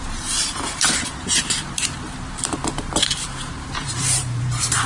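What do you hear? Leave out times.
A square of origami paper being folded and creased by hand: scattered short rustles and scrapes as fingers press and slide along the folds.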